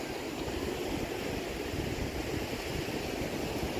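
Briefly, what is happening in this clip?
Ocean surf breaking and washing up the beach, a steady rushing that swells and eases, with wind rumbling on the microphone.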